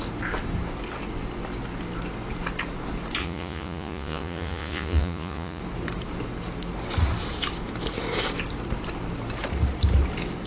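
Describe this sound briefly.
Two people eating close to the microphone: chewing, biting and smacking, with many scattered sharp wet mouth clicks over a steady low hum.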